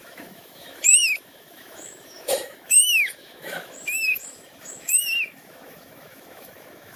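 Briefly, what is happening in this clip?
A young kitten mewing over and over.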